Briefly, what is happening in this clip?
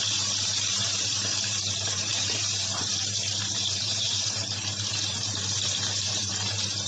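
Fish pieces deep-frying in hot oil in a wok.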